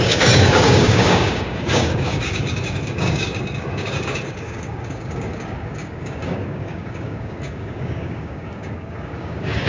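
Double-stack intermodal freight train rolling past: a steady rumble and rub of steel wheels on rail. It swells louder about half a second in and again near the end.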